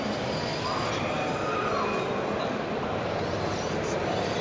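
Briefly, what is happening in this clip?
The drive motors of a full-size BB-8 droid replica whine and shift in pitch as it rolls across a carpeted floor. Behind it runs the steady background noise of a busy exhibition hall.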